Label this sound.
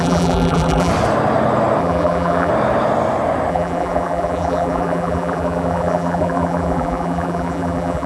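marmot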